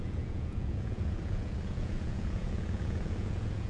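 Wind buffeting the microphone: a loud, steady low rumble with no break. A brief burst of clicking starts near the end.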